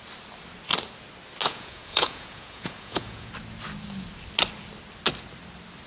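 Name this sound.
handling clicks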